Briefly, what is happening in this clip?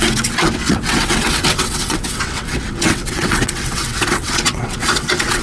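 Plastic housing of a Heng's Vortex II RV vent fan assembly knocking and rubbing against the ceiling vent frame as it is pushed up into the opening and lined up with the crank: irregular light clicks and taps.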